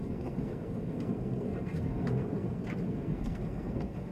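Running noise inside a 583-series sleeper train, heard from a lower berth above a motor car's bogie: a steady low rumble of wheels and running gear, with a few faint clicks.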